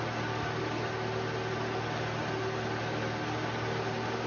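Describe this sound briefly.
Piston engine and propeller of a small single-engine airplane, heard inside the cockpit: a steady drone during the climb-out after takeoff.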